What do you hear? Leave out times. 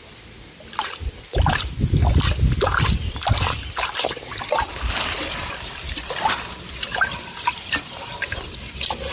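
Raw rice being washed by hand in a metal pot with pond water: water splashing, grains swished and rubbed in the water, and the cloudy rinse water poured off over the rim, in short irregular splashes and trickles.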